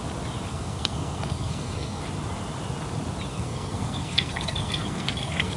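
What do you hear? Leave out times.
Metal camping gear being handled on a wooden board: clinks and rattles of a small alcohol stove and its cross-shaped metal pot stand being set up, in scattered clusters, over a steady low hum.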